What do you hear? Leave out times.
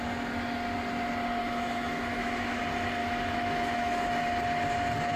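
Creality Ender 3 V2 3D printers running, with their cooling fans whirring and a constant whine over a steady hiss.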